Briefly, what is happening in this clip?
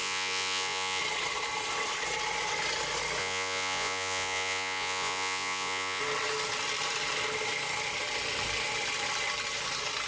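An XL Pro orbital carpet machine with a bonnet pad runs steadily as it scrubs the carpet, giving a constant motor hum with a rattle.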